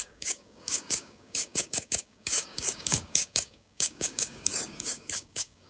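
Quick, light sweeping strokes of a nail dust brush clearing filing dust off freshly filed nails, about three strokes a second, stopping about five and a half seconds in.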